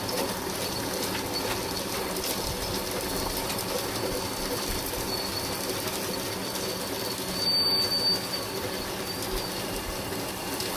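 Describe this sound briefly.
Lesu PC360 RC hydraulic excavator running, its hydraulic pump motor giving a steady hum while the boom, bucket and slew move, with a thin high whine over it.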